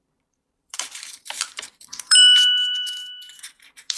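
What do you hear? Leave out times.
Origami paper being folded and creased by hand: scattered bursts of crinkling and rustling, with crisp clicks as the creases are pressed.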